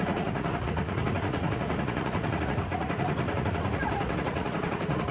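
Cobra's Curse spinning roller coaster car rattling along its steel track: a loud, rapid, continuous clatter of the wheels.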